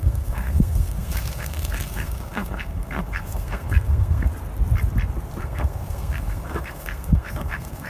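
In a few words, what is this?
duck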